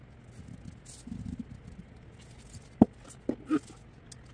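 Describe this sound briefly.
A few short clicks and knocks of small objects being handled on a work surface.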